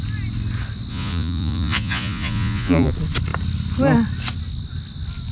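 Hands scraping and feeling through loose dug soil, with one sharp click about one and a half seconds in, while a woman briefly asks "Where?".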